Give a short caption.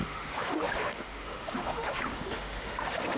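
Shallow river water sloshing and splashing in irregular surges, as around legs wading through it.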